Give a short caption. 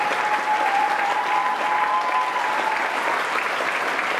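Large audience applauding steadily with dense hand-clapping.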